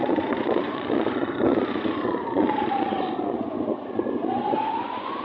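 An emergency-vehicle siren wailing, sweeping slowly up, down and up again, over busy street traffic noise with a few sharp knocks. The sound cuts off abruptly near the end.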